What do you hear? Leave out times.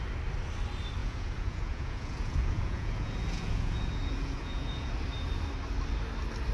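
Jet airliner taking off, its engines a steady low rumble that slowly fades as it climbs away, mixed with road traffic noise and a few short horn toots.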